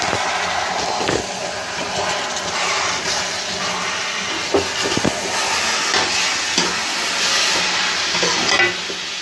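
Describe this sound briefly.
A metal spatula stirs and scrapes grated-carrot halwa in a metal kadhai as the added ghee sizzles steadily, with scattered sharp clicks of the spatula against the pan.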